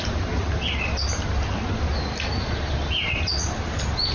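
A small bird chirping repeatedly in the background: short notes, a lower and a higher one, about every second. Under it runs a steady low hum, with a few faint clicks.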